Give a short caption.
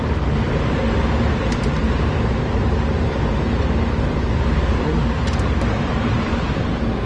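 Steady, loud drone of running machinery with a constant low hum, unbroken throughout.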